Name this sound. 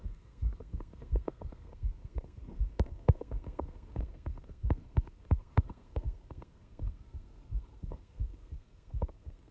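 touchscreen typing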